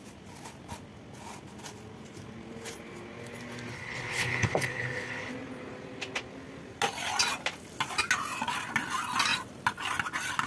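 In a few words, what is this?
spoon stirring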